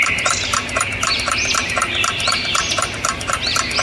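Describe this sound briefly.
A clock ticking steadily.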